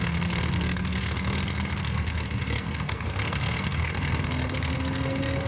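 Rolls-Royce Merlin V12 aero engine running steadily on an open display stand, its engine speed edging up slightly in the last couple of seconds.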